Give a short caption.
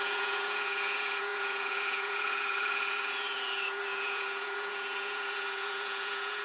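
Band saw running and cutting a curve through a wooden board: a steady motor hum with the hiss of the blade in the wood.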